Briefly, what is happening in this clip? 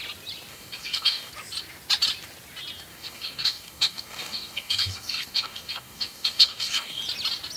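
A flock of small songbirds at a seed feeder chirping busily and constantly.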